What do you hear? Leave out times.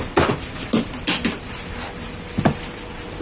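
Knife chopping through a peeled giant taro corm onto a plastic cutting board.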